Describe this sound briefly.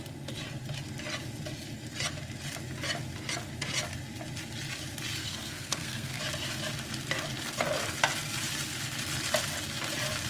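Food sizzling in a frying pan, with a utensil stirring and clicking against the pan.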